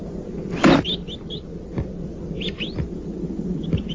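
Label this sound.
door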